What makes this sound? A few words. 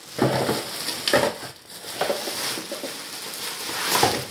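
plastic bag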